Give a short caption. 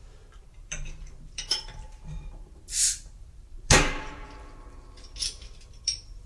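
A crown-capped COEDO Beniaka beer bottle being opened.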